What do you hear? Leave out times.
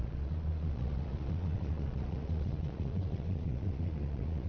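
Freight train of enclosed autorack cars rolling past close by: a steady rumble of steel wheels on the rails.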